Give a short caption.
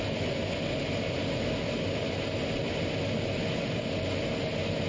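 Aero L-39 Albatros jet trainer heard from inside the cockpit in flight: the steady drone of its turbofan engine, with a constant whine under the rush of air past the canopy.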